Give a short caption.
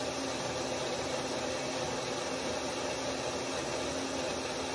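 Countertop blender running at full speed, blending frozen pineapple chunks, bananas and almond milk into a smoothie.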